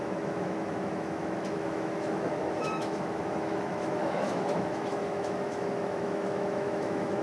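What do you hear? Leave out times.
Kintetsu 8800 series electric train running at a steady speed, heard from on board: a steady hum of several even tones over rolling noise, with occasional clicks.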